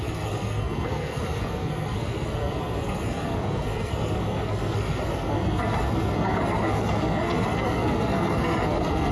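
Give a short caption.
R188 New York City Subway 7 train arriving on an elevated steel line.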